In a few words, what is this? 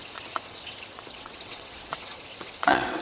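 pressure tester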